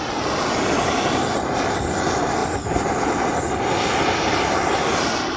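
Handheld gas torch flame hissing steadily as it sears marshmallows in a metal cup; it lights a moment in and shuts off near the end.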